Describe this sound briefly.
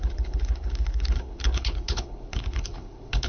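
Typing on a computer keyboard: a fast, irregular run of key clicks with short pauses, over dull low thuds on the desk.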